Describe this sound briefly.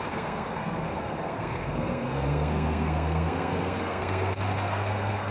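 Kittens scampering and tussling through dry leaves and garden plants, a light scattered rustling and crackling.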